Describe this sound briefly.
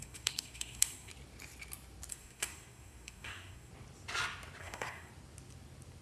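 Small plastic pots and lids clicking and tapping as they are handled. Two longer stretches of scraping and rustling as a clear plastic spoon scoops glitter out of a small jar.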